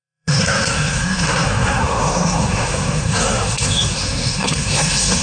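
Outdoor ambience: a steady low hum under many faint, short high chirps, with a single sharp click about three and a half seconds in. The sound cuts out completely for about half a second just after the start.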